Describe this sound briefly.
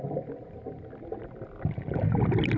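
Scuba regulator breathing underwater.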